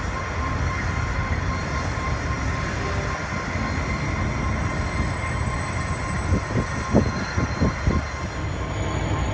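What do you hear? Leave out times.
Diesel freight locomotive rolling slowly over pointwork, its engine rumbling steadily under a thin steady whine.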